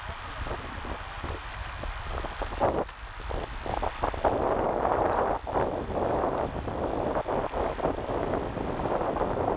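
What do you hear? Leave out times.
Wind buffeting the microphone of a kayak-mounted action camera, rising and falling in gusts, over water washing along a kayak hull on open, choppy water.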